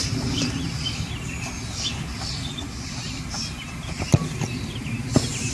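A soccer ball kicked once, a sharp thud about four seconds in, followed a second later by a fainter knock. Birds chirp faintly throughout.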